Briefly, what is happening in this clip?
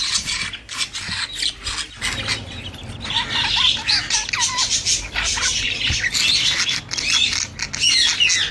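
Budgerigars chattering, a continuous stream of quick chirps and warbles, with many small clicks mixed in.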